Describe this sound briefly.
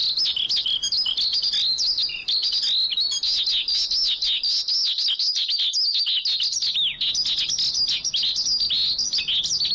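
Horsfield's bush lark (branjangan) singing a fast, unbroken stream of high chirps and trills.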